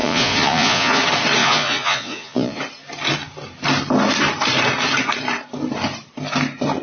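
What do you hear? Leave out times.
Wooden spatula stirring tomato puree into fried masala in a metal kadhai, with irregular scrapes and knocks against the pan.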